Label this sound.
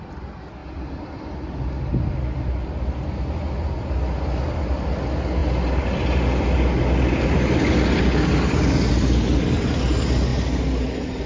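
diesel train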